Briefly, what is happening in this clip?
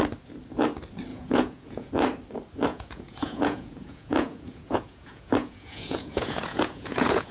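Close-miked chewing of hard, crunchy eating chalk.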